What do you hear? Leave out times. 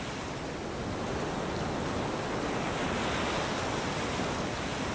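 Sea surf on a shore, a steady rush of waves that swells and eases.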